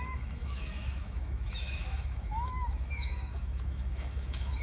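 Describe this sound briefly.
A few short, faint, arched squeaking calls from small animals over a steady low rumble.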